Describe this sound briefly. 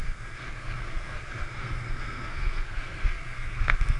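Mountain bike riding fast over a dirt singletrack trail, heard through a GoPro's microphone: heavy, gusting wind rumble on the microphone, with tyre noise on the dirt and scattered knocks and rattles from bumps in the trail.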